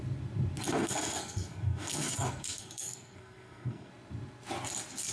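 Metal tags on a vizsla puppy's collar jingling as she moves, in three bursts: about half a second in, for about a second from one and a half seconds in, and again near the end, over a soft rustle of bedding.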